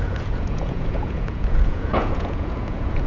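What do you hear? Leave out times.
Steady wind rumble on the microphone on an open boat on choppy water.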